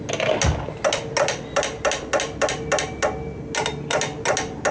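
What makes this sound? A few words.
alarm system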